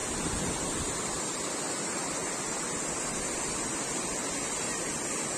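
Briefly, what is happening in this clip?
Steady rushing of flowing water.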